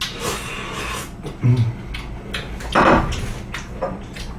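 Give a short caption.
Close-up eating sounds of raw beef yukhoe: wet chewing and mouth smacks, with light clicks of chopsticks against a plate.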